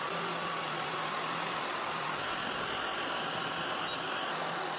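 Biscuit joiner running, heard as a steady, even hiss with a faint whine.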